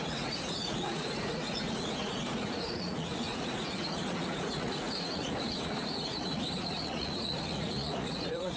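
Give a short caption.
Mountain-coaster carts running in a line along a curved metal rail track: a loud, steady rumble of wheels on the rail.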